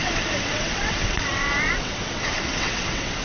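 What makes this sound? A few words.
knock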